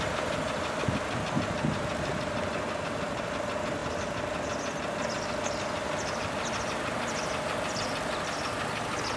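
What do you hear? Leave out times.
A 2006 Mitsubishi Lancer IX's 2.0-litre 16-valve inline-four idling steadily.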